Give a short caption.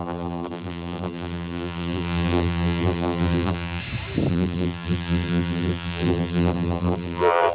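Steam locomotive 3265, an NSWGR C32 class, standing with steam hissing.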